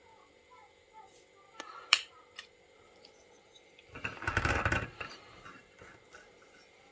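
A few sharp clicks of a small plastic pastry tool tapping on an enamel tray. About three and a half seconds in comes a louder rustling handling noise lasting about a second.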